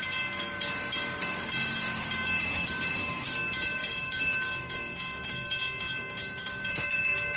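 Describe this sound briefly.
Railroad crossing bell ringing with rapid, evenly spaced strikes while the crossing signals are active, warning of an approaching train.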